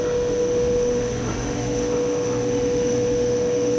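Polyethylene film blowing machine running: a steady mechanical drone with a steady mid-pitched whine over it and a faint high tone.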